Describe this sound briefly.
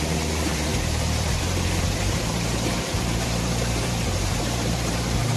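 Water rushing and splashing as it pours down into a concrete drainage ditch: a loud, steady hiss of falling water.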